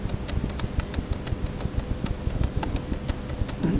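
Light, irregular clicks and ticks, several a second, over a faint steady hum.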